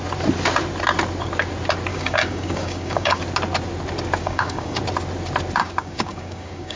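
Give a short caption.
Power tool spinning down the two mounting bolts of a vapor canister purge solenoid valve.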